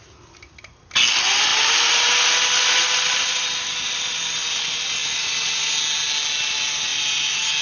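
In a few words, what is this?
angle grinder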